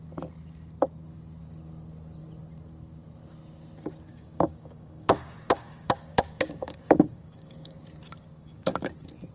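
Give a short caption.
Batoning kindling.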